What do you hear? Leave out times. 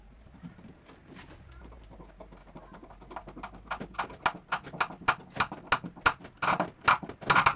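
Screwdriver tip knocking and scraping against plywood: scattered sharp clicks.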